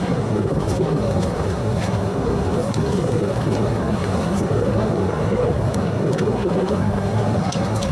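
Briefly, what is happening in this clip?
Racing pigeons packed in a crated transport trailer, cooing in a continuous low chorus of short repeated calls, with scattered light clicks.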